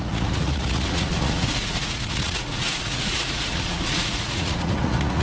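Heavy rain and wind on a moving car, a steady hiss over the low rumble of the car on the road, swelling a little in the middle.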